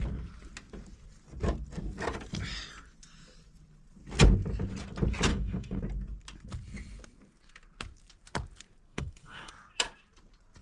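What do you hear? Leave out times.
Irregular knocks and heavy thumps of objects being handled or struck.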